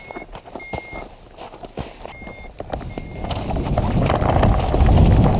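Footfalls crunching on snow during a hang glider's launch run, with a variometer beeping in short high pips about every half second that stop about two and a half seconds in. From about three and a half seconds in, wind noise on the glider-mounted microphone builds and grows louder as the glider takes to the air.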